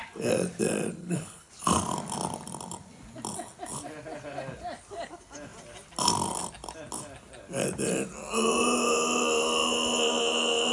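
A voice making wordless sounds: sliding whoops and burp-like grunts in separate bursts, then one long held note over the last few seconds.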